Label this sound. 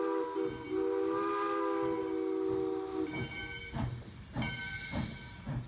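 steam locomotive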